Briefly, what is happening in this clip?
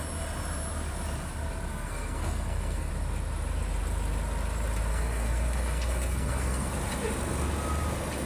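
Heavy diesel trucks and traffic at a road junction: road noise and engine rumble.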